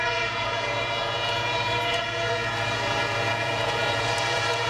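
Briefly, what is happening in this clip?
Diesel locomotive hauling an express train approaching at full speed, getting steadily louder, with a low engine throb under a steady many-toned drone held throughout.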